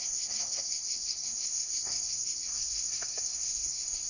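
Cicadas in a steady, high-pitched chorus, unbroken throughout.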